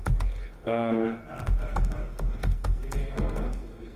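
Typing on a laptop keyboard: a run of irregular keystrokes, with a short voiced hum from the typist about a second in.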